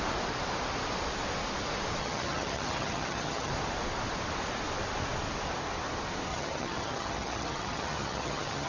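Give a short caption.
Wind blowing steadily through woodland trees and undergrowth: a constant rushing noise with a low rumble underneath.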